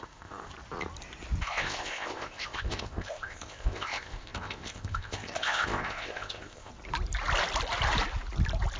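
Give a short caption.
Pool water splashing and sloshing as a person moves and dabbles in a swimming pool, coming in irregular surges with quieter moments between.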